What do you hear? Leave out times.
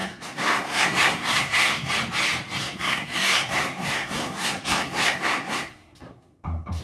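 Hand-sanding a wooden cupboard: quick back-and-forth rasping strokes of an abrasive pad on wood.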